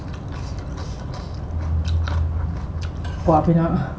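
A person chewing a mouthful of rice noodles and vegetables close to the microphone: a string of short, sharp mouth clicks, with a brief voiced sound near the end.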